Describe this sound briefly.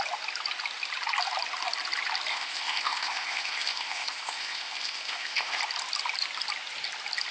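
Shallow rocky creek trickling between stones: a steady stream of small splashes and gurgles.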